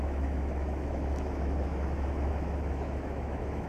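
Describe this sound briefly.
Steady rush of water spilling over a small concrete weir, with a low steady rumble underneath.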